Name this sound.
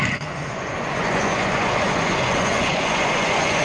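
wood lathe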